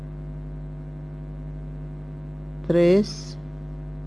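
Steady electrical mains hum under the recording: a constant low drone with a ladder of steady overtones above it.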